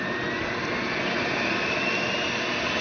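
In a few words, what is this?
stand mixer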